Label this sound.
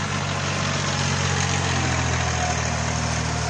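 tractor engine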